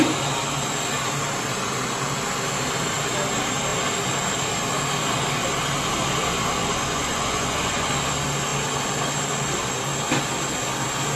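Gas brazing torch flame hissing steadily while a copper refrigerant line is brazed onto a freezer compressor. A sharp click comes about half a second in and a fainter one near the end.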